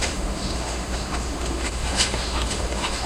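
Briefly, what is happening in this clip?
Mouth sounds of eating: chewing, with a few sharp lip-smacking clicks.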